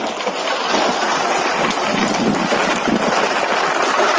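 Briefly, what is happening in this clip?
Large plastic toy dump truck dragged along the ground on a string, its hard plastic wheels and body rattling and scraping over concrete and grit.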